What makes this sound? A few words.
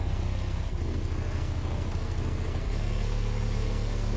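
car subwoofer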